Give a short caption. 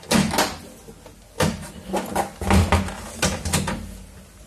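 A series of clicks and knocks as the LG microwave oven is handled at its door and control panel, over the faint, steady low hum of the oven running. The oven has just been repaired with a new mica cover, and no sparking is heard.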